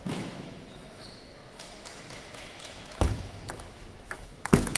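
A few scattered knocks and thuds of a table tennis ball in a hall, over faint background chatter. The loudest comes near the end.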